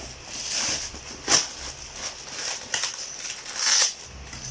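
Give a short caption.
Rustling, crinkling and a few light knocks from a tape-wrapped cardboard parcel being handled and set down on a desk.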